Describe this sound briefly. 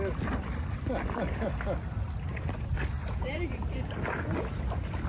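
Shallow water splashing and sloshing over cobbles as a soupfin shark is worked in at the water's edge, with a few sharp splashes and knocks. Wind rumbles on the microphone and voices talk faintly.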